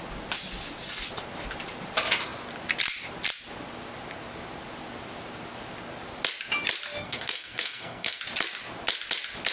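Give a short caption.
Airsoft gas blowback Glock pistol firing BBs.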